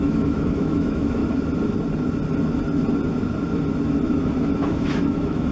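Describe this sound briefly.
Steady roar of a blacksmith's forge running. A few sharp metal clanks come over it as a red-hot steel bar clamped in a vise is twisted with a wrench.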